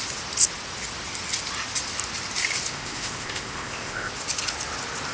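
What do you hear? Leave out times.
A husky and a pit bull play-wrestling on grass strewn with dry leaves: irregular scuffs and crackles of paws on the leaves.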